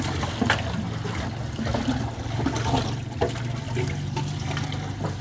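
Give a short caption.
Water being stirred and sloshed, over a steady low hum.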